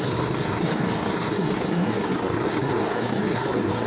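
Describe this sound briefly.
Homemade tractor's engine running steadily while the tractor drives along, loud throughout.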